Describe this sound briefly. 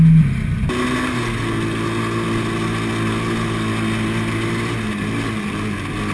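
Stock field car's engine heard from inside the open cockpit while it is driven, the engine note rising and falling as the driver gets on and off the throttle.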